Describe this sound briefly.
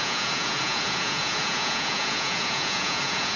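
Fighter jet engines running at idle on the flight line: a steady loud rush with a high, held turbine whine whose pitch shifts slightly a few times.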